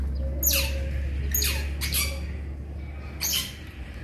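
Otter pup squeaking: several shrill calls, each sliding down in pitch.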